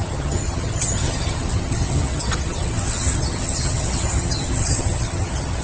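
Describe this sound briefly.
Small songbirds calling in the woodland canopy: scattered thin, very high chirps.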